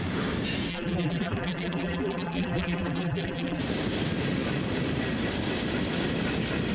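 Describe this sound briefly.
Freight train cars (covered hoppers, boxcars and coil cars) rolling past close by: a steady rumble of steel wheels on rail, with a few brief high wheel squeals.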